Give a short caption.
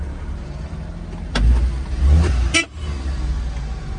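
A few short beeps.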